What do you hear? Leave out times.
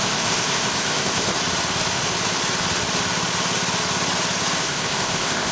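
A 6.5 hp single-cylinder four-stroke engine on a homemade chainsaw mill running steadily at a constant speed.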